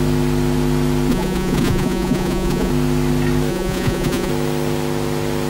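Steady electrical mains hum: a low hum with several higher steady tones over it and faint hiss. The lowest part drops a little just after the start.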